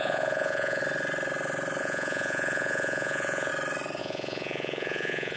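Fishing boat's engine running steadily at close range, with a rapid, even firing pulse.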